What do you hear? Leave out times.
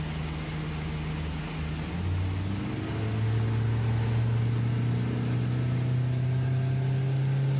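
Boat engine running at a slow cruise.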